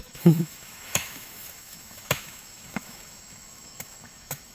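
Steady high drone of forest insects, broken by a dull thump about half a second in and then a string of sharp clicks and knocks, roughly one a second.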